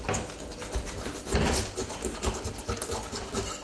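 Kitchen knife cutting into a sea bass around behind the head: a run of short scrapes and clicks, with one loud knock about one and a half seconds in.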